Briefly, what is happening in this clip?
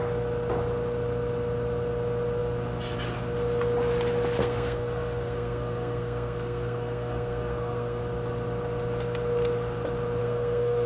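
Antique Frigidaire refrigerator compressor running with a steady hum, on a fresh test charge of R600 butane refrigerant. A few faint ticks sound here and there.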